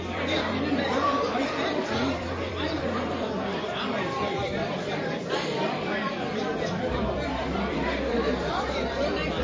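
Many people talking at once at tables in a large hall: a steady babble of overlapping conversation with no single voice standing out.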